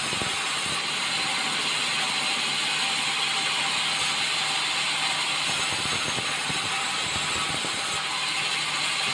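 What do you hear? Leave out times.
Sawmill band saw running steadily while a red meranti log is fed through it, the blade sawing along the log.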